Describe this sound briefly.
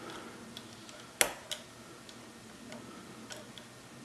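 Lock pick and tension wrench working in the keyway of a Rav Bariach pin-tumbler padlock, a Mul-T-Lock clone: faint metallic clicks and ticks at irregular intervals, some in quick little clusters, as the pins are picked one at a time.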